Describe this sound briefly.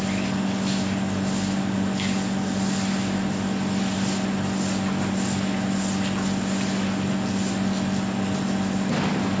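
Steady motor-driven machine hum with a low, even tone, running without change.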